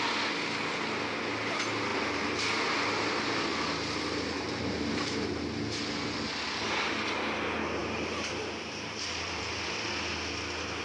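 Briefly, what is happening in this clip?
Plasser & Theurer 09-32 tamping machine running at work: a steady diesel and hydraulic drone with scattered short clanks of its tamping gear over the ballast.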